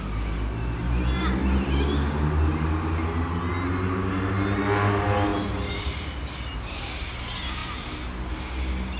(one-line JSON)
{"title": "Pitt St, Waterloo NSW, Australia - Crows and pigeons", "date": "2020-07-10 20:00:00", "description": "Crows and pigeons feeding and flocking around the Waterloo Housing Estate, recorded with a Zoom pro mic.", "latitude": "-33.90", "longitude": "151.20", "altitude": "44", "timezone": "Australia/Sydney"}